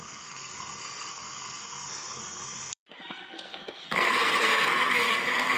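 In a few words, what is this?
blender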